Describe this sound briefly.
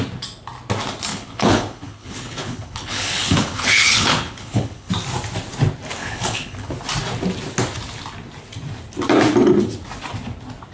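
Large cardboard shipping box being cut open with a box cutter and its flaps pulled apart: scraping and tearing of cardboard and packing tape.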